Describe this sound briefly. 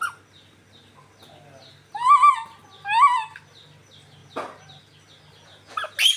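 Young macaque giving short, high-pitched calls.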